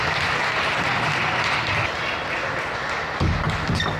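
Arena crowd applause and murmur that dies down, then near the end a few sharp clicks of a table tennis ball striking the table and bat.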